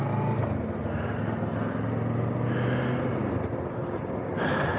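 Motorcycle engine running at road speed under a rush of wind and road noise, with a louder burst of rushing noise near the end.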